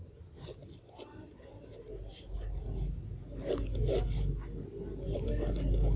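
Handwriting: a few short, scratchy strokes of a pen on the writing surface, heaviest about three and a half seconds in, over a low rumble.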